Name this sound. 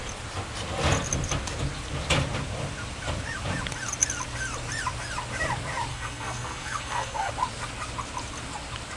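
puppy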